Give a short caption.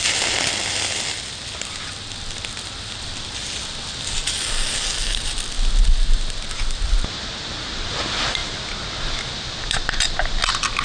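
Wood campfire crackling, with slices of beef tongue sizzling on a metal grill grate over the flames.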